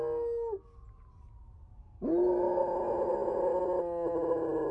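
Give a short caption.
Large shepherd-type dog howling with its head thrown back.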